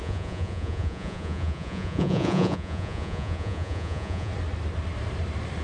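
Steady low rumble of engine and tyre noise inside the cabin of a vehicle driving on a snow-covered highway. About two seconds in there is a brief low hum lasting about half a second.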